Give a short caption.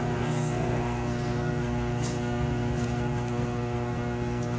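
Steady electrical mains hum: one unchanging low drone with a ladder of even overtones, with a few faint ticks.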